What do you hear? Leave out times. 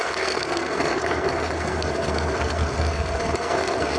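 Engineless soapbox car rolling fast downhill on asphalt: steady rushing wind on the onboard microphone with a heavy low rumble, and the hard wheels and body rattling over the road surface.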